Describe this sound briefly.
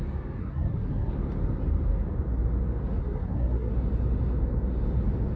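Car driving at road speed, heard from inside the cabin.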